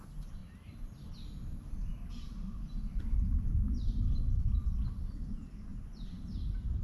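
Birds calling in short, downward-sweeping chirps roughly once a second, over a low wind rumble on a moving microphone that grows louder about one and a half seconds in.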